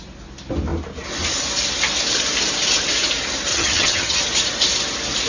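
Kitchen faucet running water into the sink, starting about one and a half seconds in after a low knock and shut off near the end.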